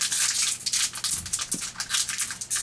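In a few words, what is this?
card pack wrapper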